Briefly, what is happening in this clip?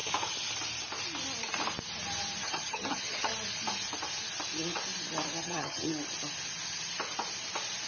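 Chopped onions, curry leaves and tomato sizzling in hot oil in a metal pot, with a steady hiss, while a metal spoon stirs them and clicks and scrapes against the pot.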